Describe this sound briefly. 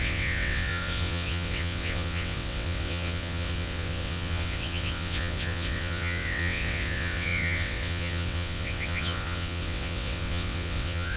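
Garden pond water splashing and trickling steadily.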